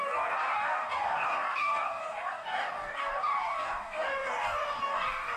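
A pack of beagles baying in full cry together, several overlapping voices going without a break, as the hounds run a rabbit's scent trail.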